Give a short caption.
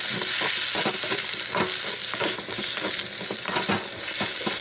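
Diced squash frying in a miniature aluminium wok.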